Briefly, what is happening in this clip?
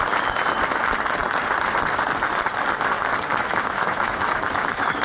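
Large crowd of spectators applauding steadily, a dense clatter of many hands clapping.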